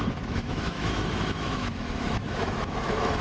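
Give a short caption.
Motorcycle engine accelerating under the rider.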